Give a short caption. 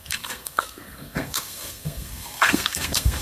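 A person biting and chewing pig's feet: irregular wet clicks and crunches of teeth on skin, cartilage and bone.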